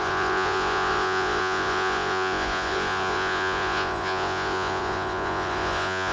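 Pure Clean robot vacuum cleaner running as it drives itself across the floor: a steady motor hum and whine.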